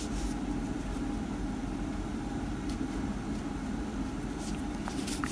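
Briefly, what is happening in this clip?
A steady low background hum, with a few faint soft ticks and rustles from hands drawing a yarn needle and yarn through a crocheted sole.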